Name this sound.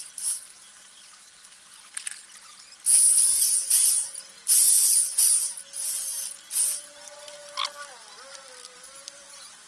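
wood carving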